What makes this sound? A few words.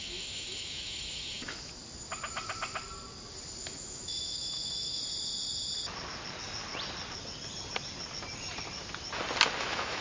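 insects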